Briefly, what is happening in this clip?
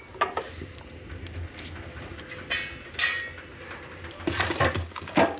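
Cast-iron wood-stove doors being unlatched and swung open: metal clanks and knocks from the handles and iron doors.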